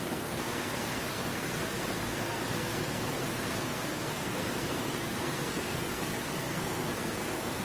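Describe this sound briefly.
Steady, unbroken rush of running water.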